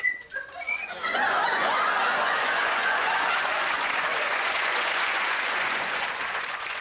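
Studio audience applauding with some laughter, swelling up about a second in, holding steady, then slowly fading near the end. A few short whistled bird-call notes come just before the applause.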